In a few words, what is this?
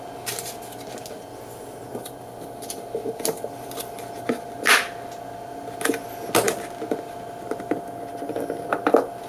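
plastic bag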